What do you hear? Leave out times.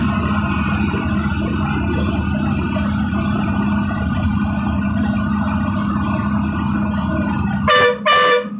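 Bus engine running steadily in the cabin.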